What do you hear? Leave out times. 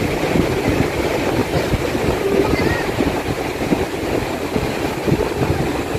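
Wind buffeting the microphone at height, over a steady rush of surf breaking on the rocks below. Indistinct voices mix in.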